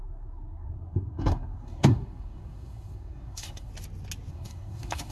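Inside a stopped car with its engine idling, a steady low hum. A couple of knocks come about a second in, then a loud thump about two seconds in, followed by a few light clicks near the end.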